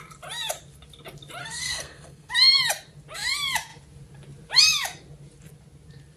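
Young kitten meowing loudly and over and over, five high calls that each rise and fall in pitch, the loudest about three and five seconds in.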